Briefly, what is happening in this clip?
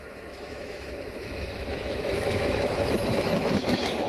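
Diesel railcar passing close by.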